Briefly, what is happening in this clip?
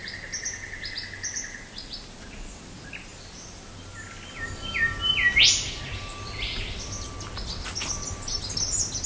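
Rainforest birds calling.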